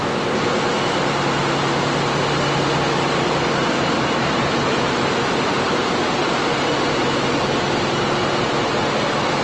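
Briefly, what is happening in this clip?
Loud, steady drone of heavy machinery running in an engine hall, with a fast, even pulsing throughout.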